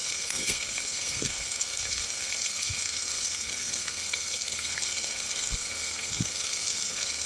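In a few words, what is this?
deep frying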